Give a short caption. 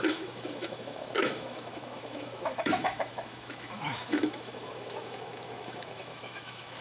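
Chrome dog dish hubcap being pressed and knocked by hand onto a steel wheel rim: irregular sharp metallic knocks.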